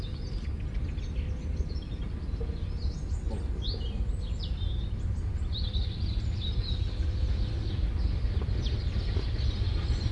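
Wild birds chirping and singing over a steady low rumble that grows gradually louder.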